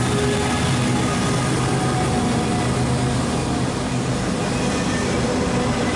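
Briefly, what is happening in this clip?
CSX freight train approaching and passing.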